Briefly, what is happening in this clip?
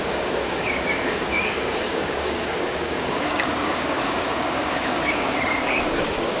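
Steady rushing of running water.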